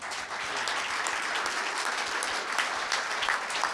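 Audience applauding. The clapping starts as soon as the speech ends, builds within about half a second, then holds steady.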